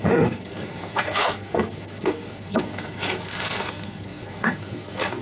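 A string of separate metallic clicks and clatters from a torque wrench and socket on the cylinder head nuts of an MBK Spirit's Minarelli two-stroke engine, with one sharp click about four and a half seconds in. The wrench is set to 10 Nm, a torque the mechanic finds has barely tightened the nuts.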